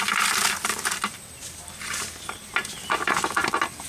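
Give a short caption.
Pieces of cut vegetables handled and dropped onto a large metal plate.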